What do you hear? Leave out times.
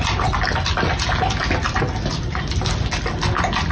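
American bully mother dog eating a wet mix of chopped chicken and rice from a bowl: faint, irregular chewing and smacking clicks.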